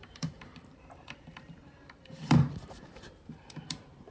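Scattered light clicks and taps from a computer keyboard and mouse, with one sharp, much louder knock about halfway through.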